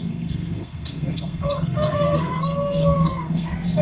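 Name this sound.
chicken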